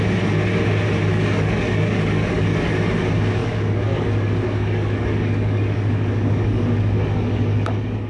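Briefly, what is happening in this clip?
ZCU-20 diesel-electric locomotive running steadily, heard from inside its cab.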